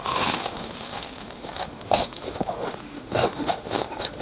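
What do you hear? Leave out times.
Close-miked crunching as crisp, sugar-coated filled churros are bitten and chewed.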